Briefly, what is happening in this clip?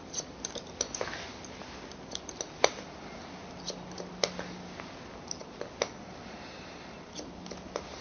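Barber's scissors snipping short grey hair, working through it with a comb: irregular sharp snips, some single and some in quick runs.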